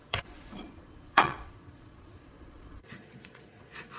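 Sharp knocks of hard tools on a wooden slab, a small one just after the start and a louder one with a short ring about one and a half seconds in, then a run of light ticks and scrapes near the end as a small metal blade works hot-melt polyamide filler in a crack.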